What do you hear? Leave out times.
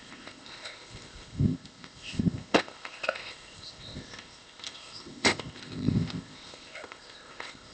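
Pickaxe digging into stony, chalky earth.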